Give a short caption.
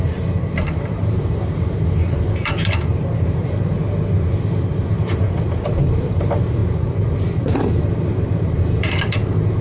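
Sec-9 Pro key-cutting machine running with a steady low hum, with a few sharp clicks and taps at the clamp while one side of a car key blade is worked.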